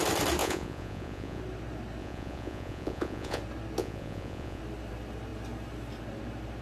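Electric sewing machine stitching at speed, stopping under half a second in. After that a faint steady hum remains, with a few light clicks.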